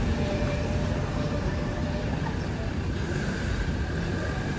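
Steady rush of shallow water flowing over the stony bed of a small stone-walled canal, with a low rumble underneath.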